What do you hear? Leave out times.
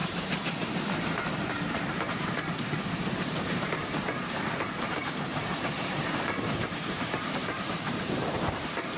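GWR 2800 class 2-8-0 steam locomotive 2857 working a passenger train past, its exhaust beating in a steady rhythm.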